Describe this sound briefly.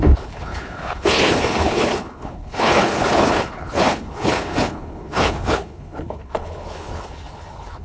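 Pipe-freezing aerosol spray hissing as it is injected through a thin tube into a freezing jacket on a heating pipe to form an ice plug.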